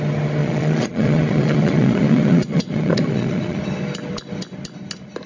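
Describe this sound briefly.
Hammer striking the steel yoke of a truck drive shaft's universal cross joint: sharp metal-on-metal blows in irregular clusters, over a steady low hum.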